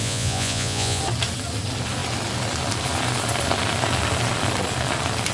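Raw chicken breasts and shrimp sizzling steadily on a hot steel hibachi griddle, over a low steady hum.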